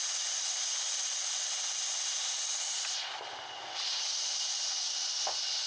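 Sawmill band saw running with a loud, steady hiss. The sound dips and changes briefly about halfway through, and a single sharp knock of wood comes about three quarters of the way in.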